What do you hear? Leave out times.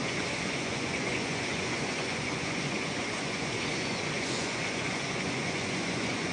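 Heavy wind-driven thunderstorm rain pouring down.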